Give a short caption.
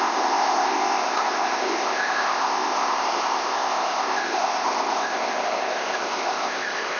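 Bagless upright vacuum cleaner running steadily as it is pushed over a tiled floor: an even rushing of air under a steady high motor whine.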